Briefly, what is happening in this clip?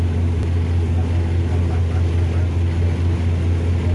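Riverboat diesel engine running at steady cruising speed: a deep, even drone with no changes in pace.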